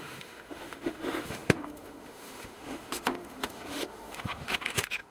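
Rustling and scraping with scattered knocks and clicks as the camera is handled against the metal side of an old railway car, with a sharp click near the end.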